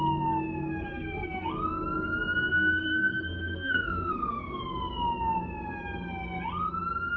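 Police car siren sounding a slow wail: twice, about one and a half and six and a half seconds in, the pitch sweeps up quickly, holds, then slides slowly back down.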